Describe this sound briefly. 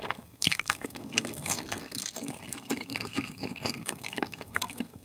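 Close-miked eating of Buldak spicy stir-fried noodles and sauced chicken.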